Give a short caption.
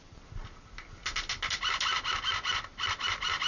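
Airsoft rifle firing on full auto.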